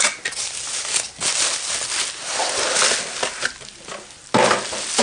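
A cardboard product box and its packing being opened and handled: uneven rustling and crinkling with small clicks, and two louder rustles near the end.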